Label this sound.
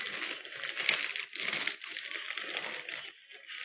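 plastic bag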